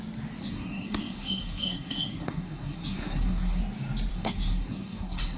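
Scattered light clicks of fingers working a wire into a plastic LED bulb housing, over a steady low hum, with a louder low rumble midway. A thin high whistling note, like a bird in the background, runs for about a second and a half early on.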